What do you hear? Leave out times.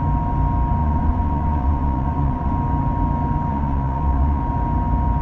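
Boat engine running steadily.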